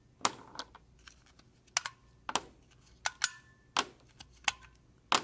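Six AA batteries being pried one by one out of the plastic battery compartment of a LEGO Mindstorms EV3 brick and set down on a desk: about ten sharp, irregular clicks and clacks roughly half a second apart, a few with a brief ring.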